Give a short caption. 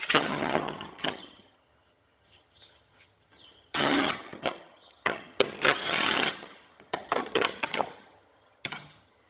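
Power drill running in several short bursts.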